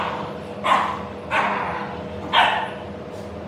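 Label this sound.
dog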